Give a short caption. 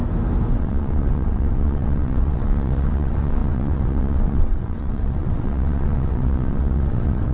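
Car driving at motorway speed: steady tyre and road noise with engine drone and a steady low hum.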